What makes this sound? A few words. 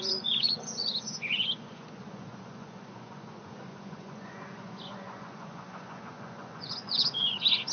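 bird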